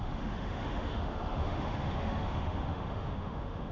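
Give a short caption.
Road noise of a bicycle riding over brick paving.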